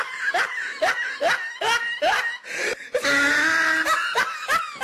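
A child's high-pitched voice shrieking in a run of short rising bursts, with a longer held note about two and a half seconds in, then more quick bursts.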